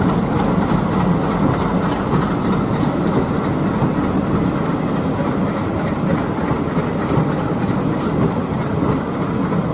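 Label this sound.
diesel train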